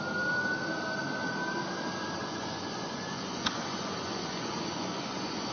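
Steady rushing hiss of air flowing into a vacuum chamber as it is vented back up to atmosphere, with a faint whistle that slowly rises in pitch over the first half and a single sharp click a little past the middle.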